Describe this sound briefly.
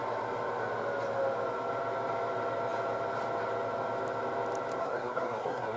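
HO scale model train moving a string of freight cars along the yard track: a steady whir with several held tones.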